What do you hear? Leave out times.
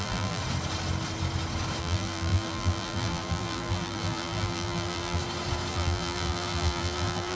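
A 160 hp Fendt Vario tractor runs steadily under load, driving a PTO-powered Trejon Optimal 2650HD snow blower through very heavy snow, with a deep, even machine rumble.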